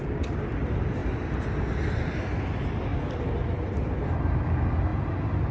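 Outdoor city ambience: a steady low rumble of distant traffic.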